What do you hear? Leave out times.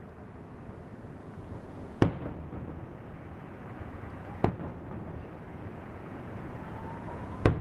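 Fireworks display.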